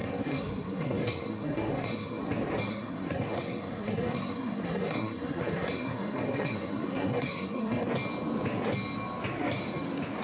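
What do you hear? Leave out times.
Caltrain commuter train's horn sounding three chord blasts from the leading cab car.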